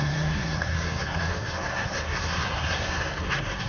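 Motorcycle engine running at low speed with a steady low note, heard from the rider's own bike along with road and wind noise.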